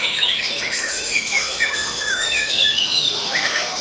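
Several caged white-rumped shamas (murai batu) singing at once: overlapping loud whistles, up-and-down glides and rapid trilled phrases with no break.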